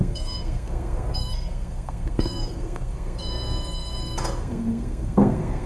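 Sole F89 treadmill console beeping its start countdown: three short high beeps about a second apart, then one longer beep, before the belt starts. A soft thump follows near the end.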